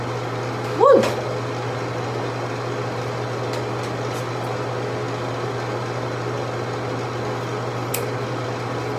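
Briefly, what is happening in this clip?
A steady low mechanical hum.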